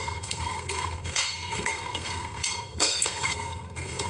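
Metal spoon stirring dry-roasted peanuts in a thick-bottomed pan, scraping and clinking against the pan in irregular strokes as the peanuts are turned.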